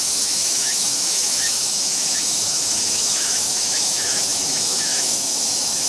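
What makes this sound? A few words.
cicada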